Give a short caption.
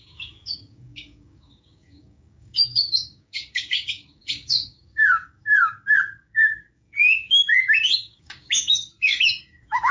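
White-rumped shama singing. It starts with a few scattered soft high notes.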